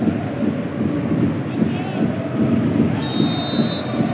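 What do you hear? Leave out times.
Football match sound: a continuous murmur of voices and crowd-like noise.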